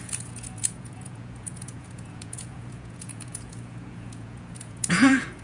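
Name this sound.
jewelry chain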